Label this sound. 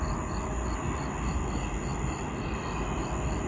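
insect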